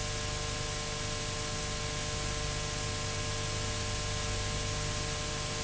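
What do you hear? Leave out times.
Steady hiss with a low mains hum on the recording, unchanging throughout, and no other sound standing out.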